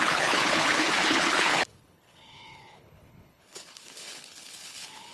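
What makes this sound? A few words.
sheep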